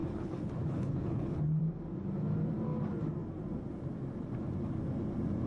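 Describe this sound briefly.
Mitsubishi Fuso PA-MK25FJ bus under way, heard from inside the cabin: a steady low engine drone.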